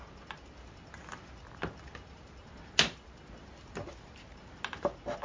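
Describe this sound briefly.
Scattered light clicks and taps of a felt-tip marker and a plastic scratcher coin being handled on a scratch-off lottery ticket.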